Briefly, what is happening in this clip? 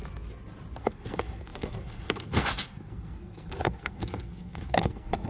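Irregular plastic clicks, taps and rustles as a pleated cabin air filter and its plastic cover are handled and slid into the filter housing.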